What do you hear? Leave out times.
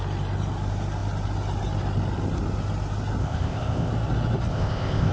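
Kubota MU4501 4WD tractor's four-cylinder diesel engine running steadily under load as it drives an 8-foot rotavator through the soil while also towing a disc harrow.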